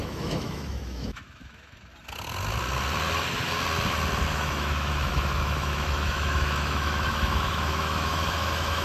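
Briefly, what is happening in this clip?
Sonalika tractor's diesel engine running steadily while it pulls a trolley heaped with soil through soft, sandy ground.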